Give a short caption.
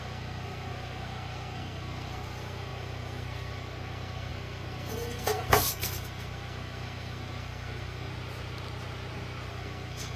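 Steady low mechanical hum, like a motor or engine running.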